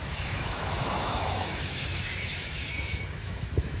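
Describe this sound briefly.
Loaded coal hopper train rolling past: a steady low rumble of wheels on rail.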